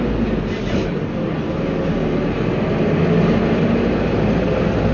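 Isuzu Citibus's turbo-diesel engine and cooling fan heard from the rear seat inside the moving bus: a steady low drone.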